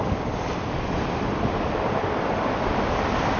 南田村, Daren Township - Sound of the waves
Sound of the waves, In the circular stone shore, The weather is very hot
Zoom H2n MS +XY